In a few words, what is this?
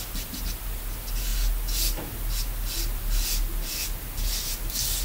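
ink pad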